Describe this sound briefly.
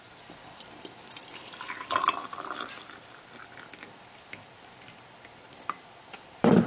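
Hot liquid poured from a kettle into a ceramic mug.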